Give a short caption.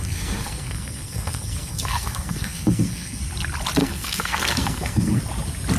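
Wooden canoe being paddled along a calm canal: a single paddle dips and splashes, with water dripping and lapping and scattered sharp knocks.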